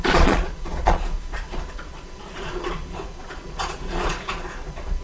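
A few faint clicks and rustles of an advent-calendar compartment being opened and its contents handled. The loudest comes about half a second in, with smaller ones around a second, four seconds and near the end.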